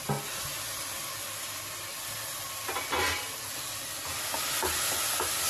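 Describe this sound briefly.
Mashed eggplant and tomato frying in a non-stick pot with a steady sizzle, stirred with a wooden spatula that clicks and scrapes against the pot now and then.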